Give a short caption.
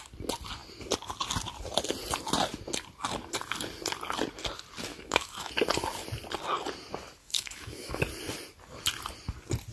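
Close-up eating of crispy pizza: irregular crunchy bites and chewing.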